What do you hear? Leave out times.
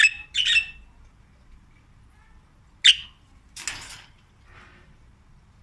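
Pet budgerigar giving short, sharp chirping squawks.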